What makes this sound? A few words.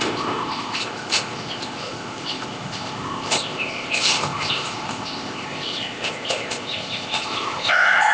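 rooster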